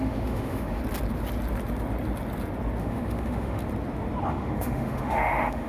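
Steady low rumble of city traffic, with a few faint clicks and one short, pitched call about half a second long near the end.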